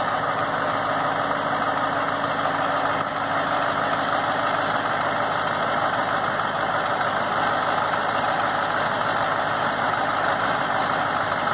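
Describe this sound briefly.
Caterpillar 3208 V8 diesel engine of an Ag-Chem TerraGator 1803 dump truck idling steadily.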